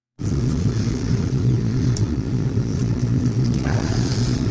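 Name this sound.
truck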